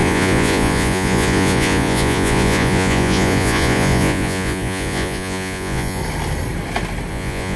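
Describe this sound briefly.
Heavy rain falling on an RV's roof and windows, heard from inside the RV.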